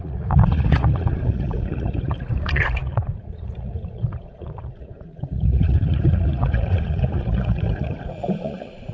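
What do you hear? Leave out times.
Scuba breathing through a regulator, heard underwater.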